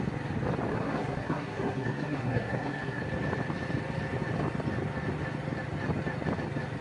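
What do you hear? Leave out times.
Motorbike engine running steadily while riding, heard from on the bike.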